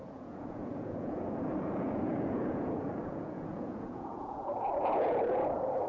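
Jet fighters flying past in formation: a rushing jet-engine noise that builds over the first two seconds, eases off, then swells louder about five seconds in before fading.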